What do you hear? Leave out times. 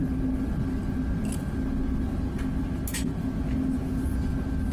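Steady low rumble and hum inside the cabin of an Airbus A380 on the ground.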